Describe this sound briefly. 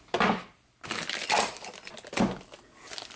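Cardboard toy packaging and plastic-bagged parts being pulled out and handled: a series of crinkling, rustling bursts with short gaps between them.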